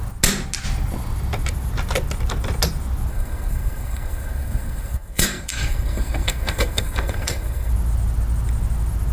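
Two shots from an FX Impact PCP air rifle firing .25-calibre pellets, each a single sharp crack, about five seconds apart. Lighter clicks come between and after the shots.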